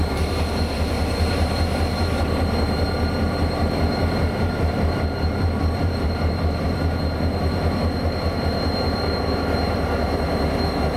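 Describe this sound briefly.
Renfe class 333.3 diesel locomotive's engine running steadily, a deep, fast-pulsing rumble with a thin steady high whine above it.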